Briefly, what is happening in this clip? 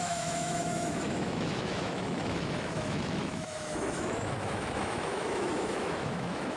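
ZMR250 quadcopter's motors and propellers whining in flight.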